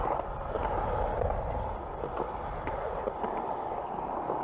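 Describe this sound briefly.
Skateboard wheels rolling on smooth concrete with a steady gritty rush, broken by frequent sharp clacks of the board hitting the ground.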